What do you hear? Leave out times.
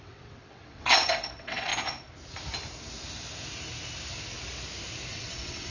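Glass cupping cups clinking against each other as they are handled, in a few short clusters of clinks and one sharp knock.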